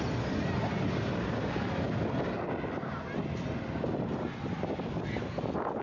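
Wind buffeting a handheld camera's microphone outdoors, a loud steady rushing that eases a little about halfway through, with faint voices in the background.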